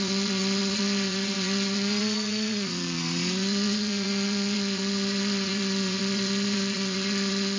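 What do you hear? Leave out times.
XJ470 multirotor drone's electric motors and propellers whining in flight, heard from the camera on the drone.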